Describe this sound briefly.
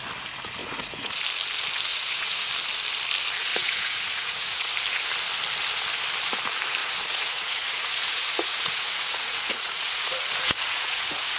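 Giant freshwater prawns sizzling as they fry in hot mustard oil in a wok, with a metal spatula stirring and knocking against the pan.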